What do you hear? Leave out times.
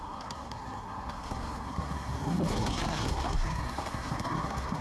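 Gas balloon's wicker basket dragging through standing wheat.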